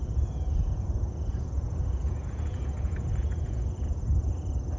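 Outdoor ambience: a steady high, pulsing chorus of crickets, over a louder, irregular low rumble on the microphone.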